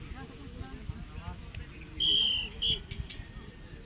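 Referee's whistle: one blast of about half a second a little past halfway, then a short second blip, signalling the penalty kick to be taken. Faint voices of onlookers throughout.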